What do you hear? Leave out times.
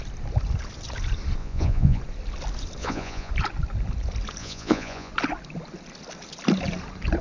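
Canoe paddle strokes in calm lake water: irregular small splashes and drips alongside the hull.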